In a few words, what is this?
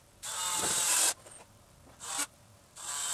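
cordless drill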